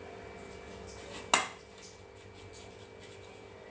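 Knife scraping and cutting into a raw elephant foot yam (suran), with light clicks and one sharp knock about one and a half seconds in, over a steady hum.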